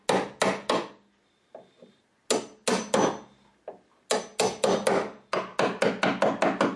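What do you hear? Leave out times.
Hammer blows on a chisel against wood, chipping dried epoxy off a glued joint: a few separate strikes.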